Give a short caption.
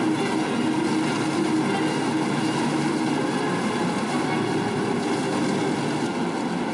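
Claas combine harvester running as it cuts wheat: a steady drone of engine and threshing machinery.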